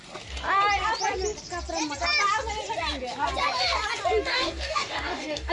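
Children and adults shouting and chattering excitedly over one another during play, with a low, regular thud about two or three times a second underneath.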